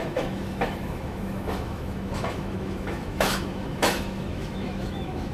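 Passenger train pulling slowly out of a station: the wheels give irregular sharp clacks over rail joints and points, the two loudest about three and a half and four seconds in, over a steady low hum from the coach.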